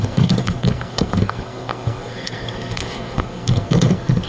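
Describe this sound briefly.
Typing on a computer keyboard.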